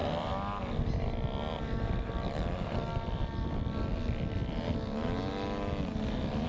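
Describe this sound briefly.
Several radio-control aerobatic airplanes' engines running at once, their pitches sweeping up and down in overlapping arcs as the planes manoeuvre and change throttle.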